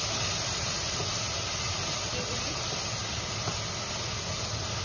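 Diced potatoes sizzling steadily in hot oil in a frying pan as they are stirred with a wooden spatula.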